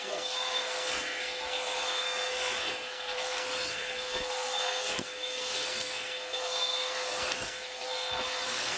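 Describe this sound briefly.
Revlon One-Step hot air brush running.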